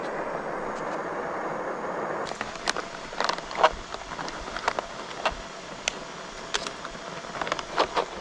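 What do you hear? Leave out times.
A few sharp clicks.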